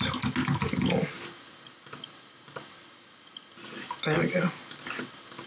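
Computer keyboard typing in a quick run of keystrokes for about a second and a half, then a few single key or mouse clicks spaced out after it. About four seconds in there is a short, low murmur of a voice.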